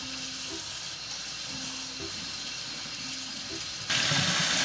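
Tap water running into a stainless steel pot of cooked instant noodles as they are rinsed and stirred with chopsticks. It is a steady rushing of water that gets suddenly louder about four seconds in.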